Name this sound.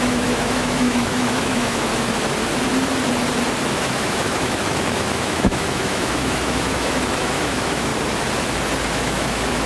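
hiss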